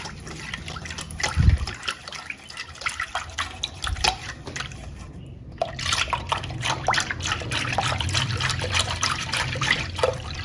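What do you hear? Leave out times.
Kitchen preparation sounds.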